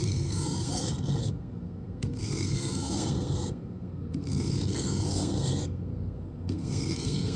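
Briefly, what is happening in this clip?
Knife blade drawn in long, even strokes during final sharpening of its edge.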